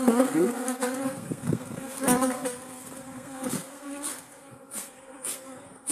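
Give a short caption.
A cloud of angry honeybees buzzing around an opened hive: a defensive colony disturbed while its honey frames are taken.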